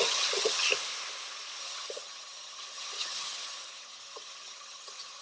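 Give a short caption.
Curry and oil in a hot stainless steel pot sizzling loudly as water is added.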